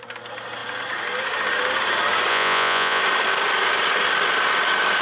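A steady machine-like whirring hum with rapid ticking, fading in after a click near the start.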